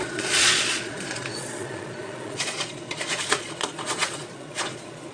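Dry ingredients poured from plastic bags onto a metal spoon over a bowl: a hiss of pouring sesame seeds about half a second in, then crinkling plastic bag and light spoon clicks as sugar is scooped. A faint steady low hum runs underneath.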